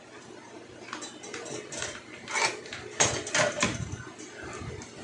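Metal screwdriver tip clicking and scraping against a toaster's internal metal terminal and frame as the contact is pushed into position: a handful of light, short clicks and taps, the loudest a little past two and a half seconds in.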